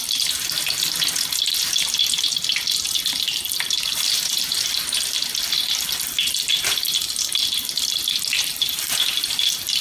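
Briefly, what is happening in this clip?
Chicken pieces deep-frying in hot oil in a wok.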